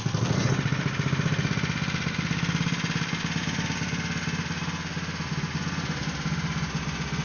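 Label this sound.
small engine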